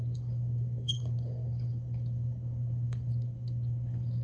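A capuchin monkey gnawing and handling a small lid: faint scattered clicks and ticks over a steady low hum, with one brief sharp high squeak about a second in.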